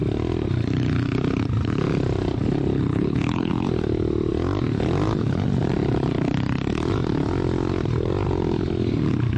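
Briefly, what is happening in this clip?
Pit bike's small four-stroke single-cylinder engine running steadily under way, close up from the bike being ridden, with scattered knocks and rattles as it goes over the rough dirt trail.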